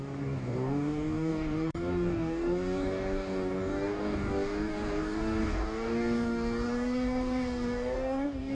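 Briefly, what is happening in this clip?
Sport bike engine held on the throttle in long pulls.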